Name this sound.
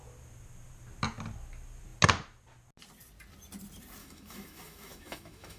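metal handling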